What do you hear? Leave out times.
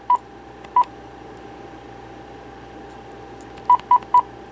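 Cordless telephone key-press beeps: a long run of short, irregularly spaced beeps over a steady tone.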